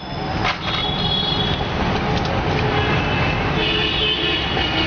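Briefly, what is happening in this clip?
Busy street traffic noise, steady throughout, with vehicle horns sounding at times.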